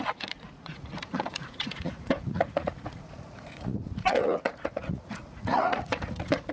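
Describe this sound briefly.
An Entlebucher puppy barking several times in short bursts, while a skateboard's wheels rumble and clatter over asphalt.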